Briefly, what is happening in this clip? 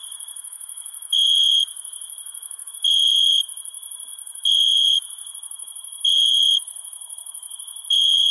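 Crickets chirping at night.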